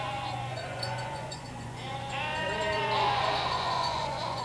Unnamed Road, Isle of Bute, UK - Sheeps Lament at the Edge of St. Blanes Chapel
Recorded with a pair of DPA4060s and a Tascam DR-100 MKIII